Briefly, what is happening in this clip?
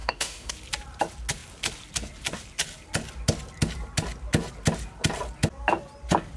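Stone pestle pounding garlic and black peppercorns in a stone mortar.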